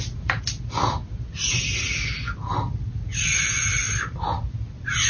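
A woman breathing slowly and softly, three long breaths about a second each, acting out sleep.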